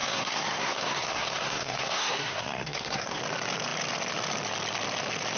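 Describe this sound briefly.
Supercharged engine of a front-engine dragster running loudly through its open headers at idle.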